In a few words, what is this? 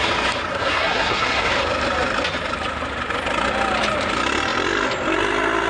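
engine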